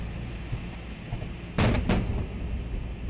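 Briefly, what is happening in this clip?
Aerial firework shells bursting in a large display: sharp bangs, some single and some in rapid clusters, over a continuous low rumble.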